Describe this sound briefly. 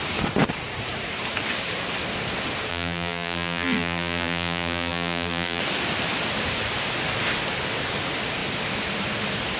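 Heavy rain pouring steadily onto pavement, puddles and garden plants.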